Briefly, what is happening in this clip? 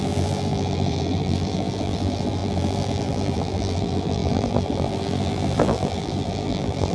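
A lobster boat's engine running steadily under way, a loud low drone with the rush of rough water along the hull.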